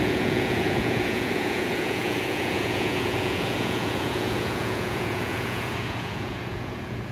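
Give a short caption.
Surf washing in on a sandy beach in a steady rush.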